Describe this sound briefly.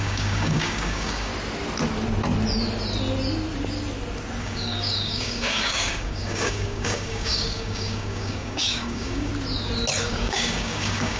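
A person coughing and clearing the throat in short, scattered fits after swallowing a mouthful of dry powder.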